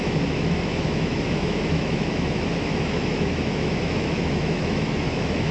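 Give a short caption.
Steady, loud drone of a boat's engine underway, with a broad rush of wind and water over it.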